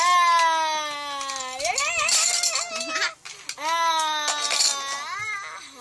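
A high human voice making two long, drawn-out vocal calls, each sinking slowly in pitch and then swinging upward at the end.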